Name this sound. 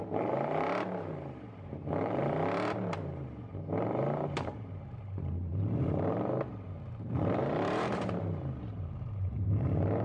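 car exhaust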